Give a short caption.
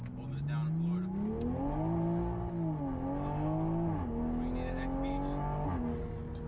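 Modified Mk5 Toyota Supra engine, fitted with an aftermarket downpipe, intake and charge pipe, accelerating hard, heard from inside the cabin. The revs climb, dip briefly and climb again.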